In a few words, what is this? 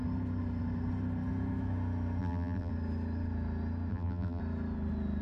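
ATV engine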